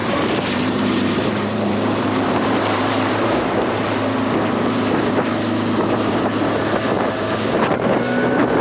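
Mercury 50 outboard on a Stabicraft 1450 aluminium boat running steadily under way, with water rushing past the hull and strong wind noise on the microphone.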